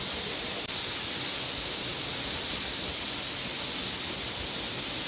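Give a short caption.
Waterfall pouring into a rock pool: a steady, even rush of falling water with a bright hiss.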